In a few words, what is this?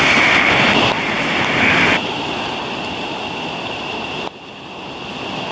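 river water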